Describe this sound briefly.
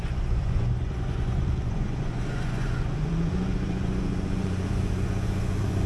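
Semi truck's diesel engine idling, heard from inside the cab as a steady low rumble.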